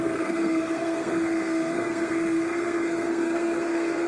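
Vitamix blender running steadily at high speed, blending almond milk and frozen mango chunks into a smooth mango lassi. The motor holds one even pitch throughout.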